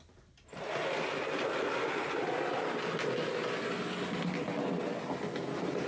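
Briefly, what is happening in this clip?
Model train running past close by, its wheels clattering over the track joints.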